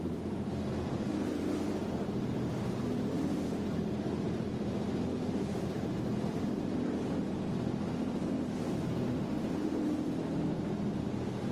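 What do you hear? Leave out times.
A boat's engine running steadily under the rush of wind and choppy sea, with wind buffeting the microphone.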